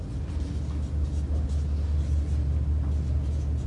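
Dry-erase marker stroking across a whiteboard as words are written: a series of faint short scratchy strokes, over a steady low hum that is the loudest sound.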